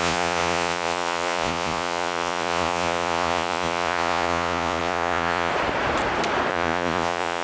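Small lake waves breaking and washing in over a shallow pebble-and-cobble shore: a steady wash and hiss, with some wind on the microphone.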